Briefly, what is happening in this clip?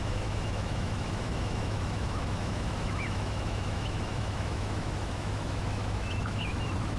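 Steady rushing water of a waterfall with a continuous high-pitched drone over it, and a few short bird chirps.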